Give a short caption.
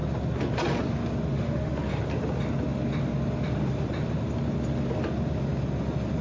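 SANY compact excavator's diesel engine running steadily under hydraulic load as the machine swings and digs, with scattered metallic clanks and knocks from the working excavator.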